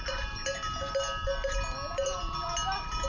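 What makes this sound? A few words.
cowbell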